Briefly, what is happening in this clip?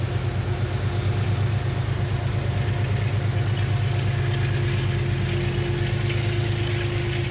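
Diesel locomotive's engine running with a steady low drone as the passenger train pulls out.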